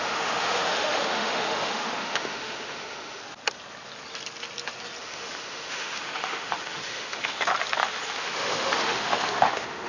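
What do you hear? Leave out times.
Kia Sedona minivan driving past.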